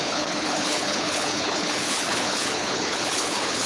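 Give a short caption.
Standard Horizon SL-5500 Stitchliner saddle-stitching line running in production: a loud, steady mechanical clatter of feeders and stitching and folding mechanisms, full of quick clicks over a constant hum.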